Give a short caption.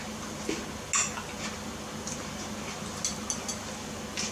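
Metal fork clinking and scraping against a ceramic bowl while scooping up fried rice: a handful of short, sharp clicks.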